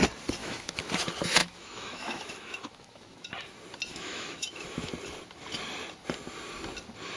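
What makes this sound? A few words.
soil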